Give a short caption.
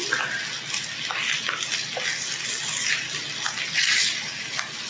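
Fried rice sizzling on a hot griddle plate while two plastic spatulas scrape, chop and toss it, with many short clicks of the spatulas striking the plate.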